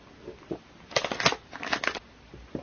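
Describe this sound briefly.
Plastic ice cream bar wrappers crinkling and tearing in several bursts as chocolate-coated ice cream bars are unwrapped.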